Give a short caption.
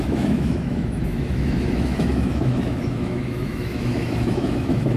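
Double-stack intermodal container train rolling past: a steady loud rumble and clatter of the well cars' wheels over the rails, with a faint high wheel squeal.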